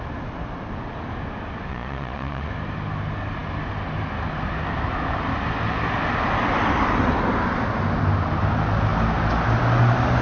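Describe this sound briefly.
Street traffic.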